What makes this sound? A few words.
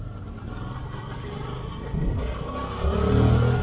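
vehicle engine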